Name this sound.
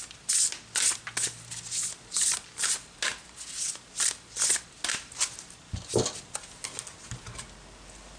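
playing cards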